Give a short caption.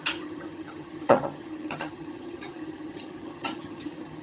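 A metal spoon clinking against a mug while stirring gravy powder into cold water, over the steady hum of a kitchen extractor fan.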